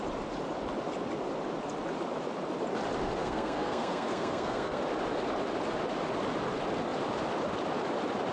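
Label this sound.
stream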